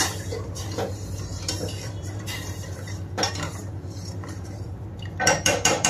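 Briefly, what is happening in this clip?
Metal spoon stirring sugar and water in a stainless steel saucepan, clinking and scraping irregularly against the pan.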